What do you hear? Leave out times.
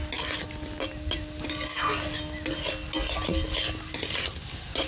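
Potatoes, onion and spices in a little water sizzling in a pan while being stirred and scraped with a spatula, being cooked down. Sharp scrapes and knocks of the spatula on the pan throughout.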